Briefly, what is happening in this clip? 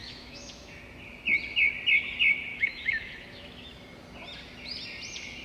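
Birds singing.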